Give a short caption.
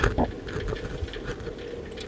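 Underwater sound through a submerged camera: a steady low hum with scattered sharp clicks and knocks.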